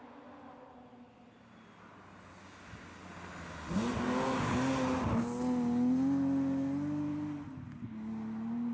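Rally car approaching and passing at full throttle on a snowy gravel stage, the engine rising to a loud, high-pitched run with a brief dip in pitch at a gear change, and a hiss of tyres and thrown snow as it goes by. The engine note falls away as the car moves off, then cuts off suddenly near the end.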